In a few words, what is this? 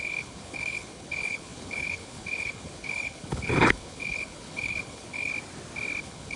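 cricket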